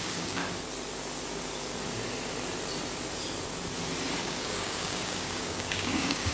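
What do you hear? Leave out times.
Steady background hiss with no speech, broken only by a few faint soft knocks.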